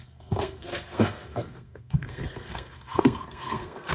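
Soft rustling and a few light taps and clicks of paper and plastic packaging being handled, from the contents of a trading card box.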